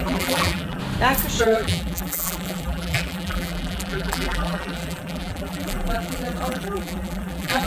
cologne, griechenpforte, bäckerei
in einer bäckerei mittags, verkäuferin und tütenrascheln
soundmap nrw - social ambiences - sound in public spaces - in & outdoor nearfield recordings